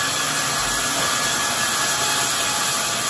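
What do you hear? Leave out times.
Large vertical band sawmill running and ripping a coconut-wood slab, a steady whine and rasp of the blade through the wood.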